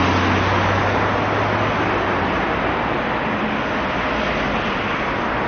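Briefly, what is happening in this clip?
City road traffic: cars passing one after another at about 50 km/h, the tyre and engine noise swelling as each nearer car goes by.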